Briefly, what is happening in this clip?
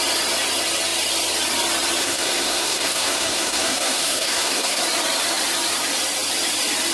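Concrete mixer trucks running: a steady mechanical noise with a low hum underneath.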